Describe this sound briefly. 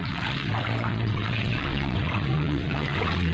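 Pond water splashing and trickling in irregular bursts as azolla is scooped up and the water drains out of the harvesting basket back into the pond. A low hum runs underneath.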